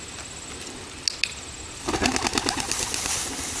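Two sharp clicks close together about a second in, then a homing pigeon's wings flapping in a fast run of beats as it takes off.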